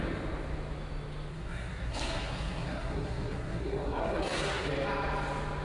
Fongshan, Kaohsiung - Da Dong Art Center
高雄市 (Kaohsiung City), 中華民國